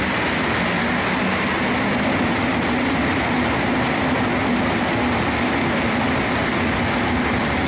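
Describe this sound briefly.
Rubber-tyred Montreal Metro Azur (MPM-10) train pulling out of the station.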